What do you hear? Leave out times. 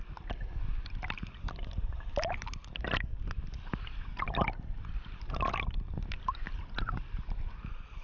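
Pool water gurgling and sloshing around a camera held at and just under the surface, with many irregular splashes and bubbly pops throughout.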